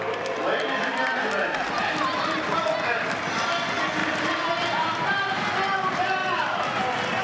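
Footballers' voices calling out and chattering over one another, with the clicking of boot studs on a concrete floor.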